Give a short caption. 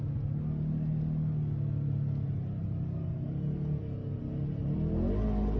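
Polaris RZR 1000 side-by-side's twin-cylinder engine running under load while driven over snow, its pitch repeatedly rising and falling with the throttle.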